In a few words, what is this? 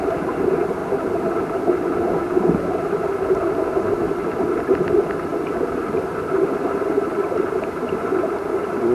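underwater water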